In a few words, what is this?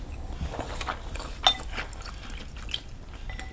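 eating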